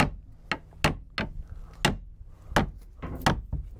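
Repeated hammer blows on wood driving a new wooden frame down into place in a boat's hull: about two sharp knocks a second, unevenly spaced.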